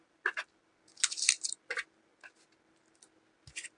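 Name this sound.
crunching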